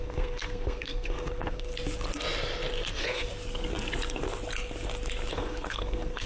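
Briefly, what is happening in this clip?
Close-miked eating: crunching, biting and chewing on marinated shrimp, with crackling as the shells are peeled by hand, over a faint steady hum.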